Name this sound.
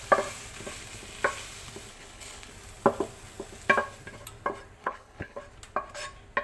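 kitchen utensil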